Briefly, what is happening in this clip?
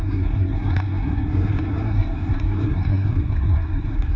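Steady low rumble of wind and road noise on a camera moving along with the riders, with a few faint clicks.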